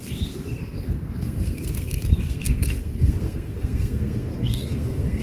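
Gloved hand rustling through and plucking cat's ear leaves, with faint snaps and clicks over a low steady rumble. A bird chirps briefly twice, once near the start and once about four and a half seconds in.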